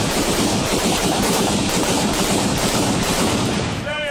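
Sustained rapid gunfire, many shots running together into a continuous loud din that cuts off suddenly at the end.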